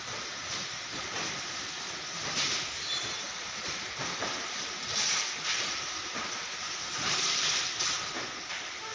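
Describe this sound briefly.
Hino 500 container truck moving slowly with its trailer: a steady rumble with the empty container chassis rattling and several sharp metal clanks.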